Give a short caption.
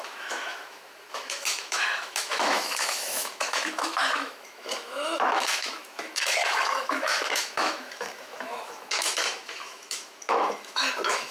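Forks clinking and scraping against bowls during eating, in many scattered sharp clatters, with short bits of voice between them.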